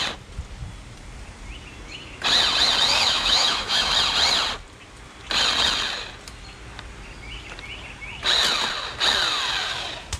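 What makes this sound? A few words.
pole saw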